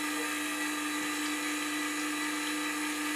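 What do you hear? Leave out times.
Record Power WG250 wet stone sharpener's motor running with a steady hum, driving the leather honing wheel while a spindle roughing gouge is honed on it in a jig.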